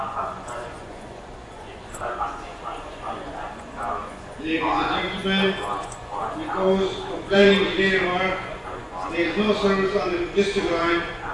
London Aldgate East Subway station, waiting for the train
Poplar, Greater London, UK, 2 October 2010, 10:30